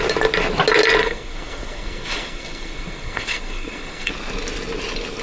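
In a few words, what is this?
berries in teapot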